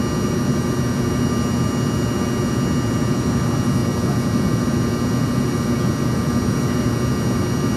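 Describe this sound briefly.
Embraer EMB-145's rear-mounted Rolls-Royce AE 3007 turbofans heard inside the cabin during the climb after takeoff: a loud, steady rumble with high whining tones over it.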